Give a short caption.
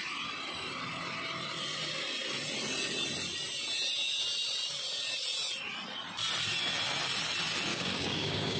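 Angle grinder with a cutting disc slicing through a motorcycle's steel frame tube: a loud high hiss of disc on metal.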